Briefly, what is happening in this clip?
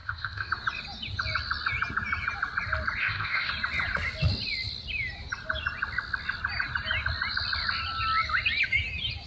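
Woodland birdsong.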